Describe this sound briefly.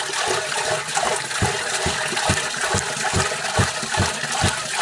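Water pouring from a plastic jerrycan into a plastic drum.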